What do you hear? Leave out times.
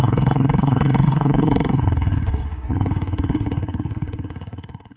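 Motorcycle engine running with a rapid, even pulse.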